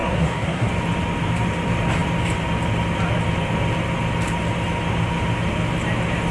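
Heavy diesel engine idling steadily, with an even low drone.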